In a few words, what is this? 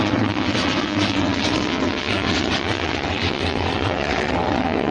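aircraft engine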